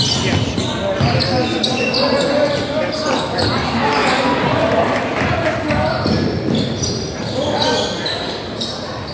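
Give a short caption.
A basketball bouncing on the hardwood floor of a school gym, with players' and spectators' voices echoing through the large hall.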